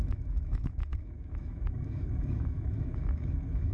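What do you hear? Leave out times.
Steady low rumble of wind and road noise on a handlebar-mounted camera while cycling, mixed with the hum of freeway traffic below the bridge.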